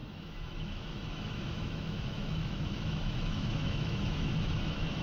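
Storm-force wind rushing through treetops, with gusts buffeting the microphone, growing steadily louder.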